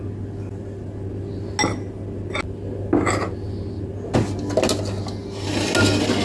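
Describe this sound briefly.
Metal spoon clinking against a glass mixing bowl while stirring baking powder into flour: several separate clinks and taps.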